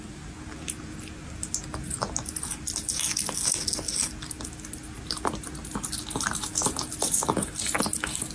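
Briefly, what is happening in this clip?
Devon Rex cat chewing raw meat.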